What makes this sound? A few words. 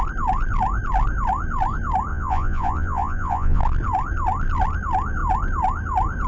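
siren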